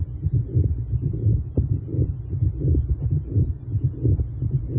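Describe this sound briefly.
Pericardial friction rub heard through a stethoscope: short scratchy strokes repeating in a steady rhythm with the heartbeat over a low hum.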